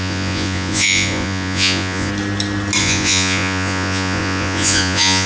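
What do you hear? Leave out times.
Metal spoons and forks clinking and scraping against ceramic rice bowls as two people eat: sharp, irregular clinks with a brief ring, a handful of them louder, over a steady low hum.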